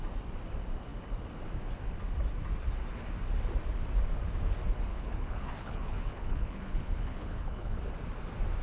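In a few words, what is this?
insect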